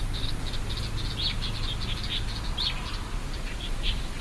Zhiben, Taitung City - Birds singing
Traffic Sound, Birds singing, Sparrow, Binaural recordings, Zoom H4n+ Soundman OKM II ( SoundMap20140117- 5)
Taitung County, Taiwan, 17 January 2014